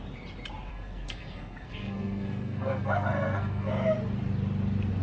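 A rooster crowing once, about two and a half seconds in, over a steady low hum that starts about one and a half seconds in.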